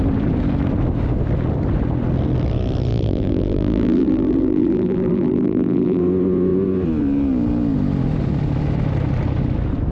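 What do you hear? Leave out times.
Off-road racing motorcycle engine running hard under race load, its pitch climbing and dropping back again and again as the throttle is worked and gears change.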